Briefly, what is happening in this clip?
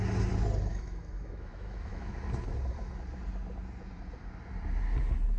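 Highway traffic passing close by a stationary vehicle, each car and truck swelling and fading in turn with tyre and engine noise and a heavy low rumble.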